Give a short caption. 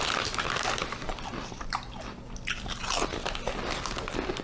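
Close-miked crunching and chewing of Ruffles ridged potato chips.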